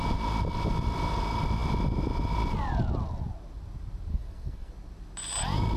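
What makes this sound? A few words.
drone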